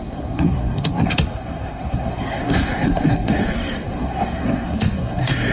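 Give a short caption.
Hands working at the instrument cluster opening behind a BMW X5 E70's steering wheel: scattered clicks and knocks of the cluster and dash parts being handled and fitted.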